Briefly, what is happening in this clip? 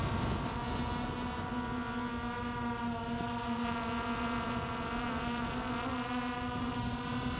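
Hubsan X4 Pro quadcopter's brushless motors and propellers whining in flight, several tones shifting up and down in pitch together, with some wind noise on the microphone.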